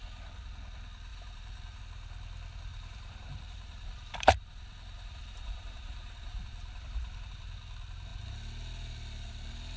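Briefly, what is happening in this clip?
BMW R1200GS flat-twin boxer engine running at low revs while the bike picks its way along a rough trail, its pitch rising and falling gently now and then. A single sharp knock.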